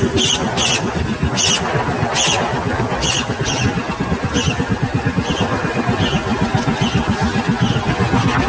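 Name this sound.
motorcycle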